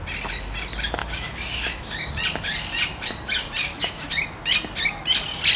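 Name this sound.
birds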